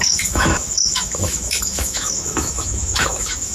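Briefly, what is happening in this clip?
Close-miked eating sounds: wet chewing, lip smacks and fingers working curry and rice, heard as many short, irregular sticky clicks. A steady high-pitched tone runs underneath.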